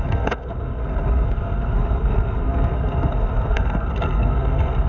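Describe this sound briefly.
Steady rush of wind and tyre noise on a handlebar-mounted GoPro, heaviest in the low end, as a road bike rolls along at speed.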